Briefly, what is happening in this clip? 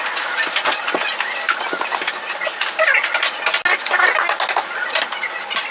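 Steel trowel spreading and scraping tile mastic on the wall for a hexagon mosaic backsplash: an irregular run of short scrapes and clicks.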